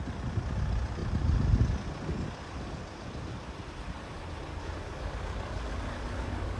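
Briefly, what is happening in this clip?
Outdoor street noise.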